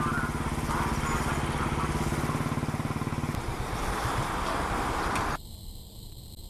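Royal Enfield Classic 350's single-cylinder engine running with its even, pulsing beat at low speed, then pulled harder as the bike rides away, with growing road and wind noise. About five and a half seconds in the sound abruptly turns dull and filtered.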